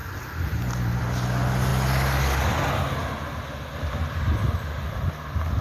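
A car driving past on an asphalt road. Its engine and tyre noise swell to a peak a little after two seconds in, then fade away.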